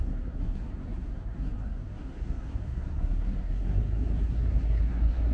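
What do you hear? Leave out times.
Road traffic on a city street.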